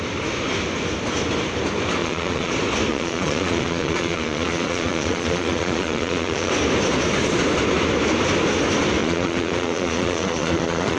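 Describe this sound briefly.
R32 subway train running past on an elevated steel track, its wheels rumbling and clattering.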